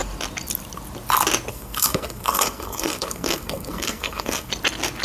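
Close-miked crunchy chewing of a fresh cucumber stick, with a few louder crunches between about one and a half and two and a half seconds in.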